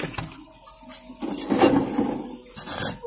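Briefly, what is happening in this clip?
Handling noises while potting up a plant.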